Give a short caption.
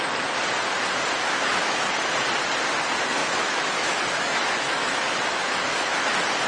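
Rain falling steadily, a dense, even hiss with no single drops or changes standing out.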